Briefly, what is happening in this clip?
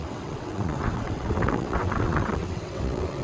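Boat's outboard motors running at low speed with wind on the microphone, a steady low rumble.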